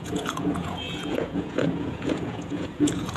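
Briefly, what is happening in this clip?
A person biting and chewing pieces of hard clay close to the microphone.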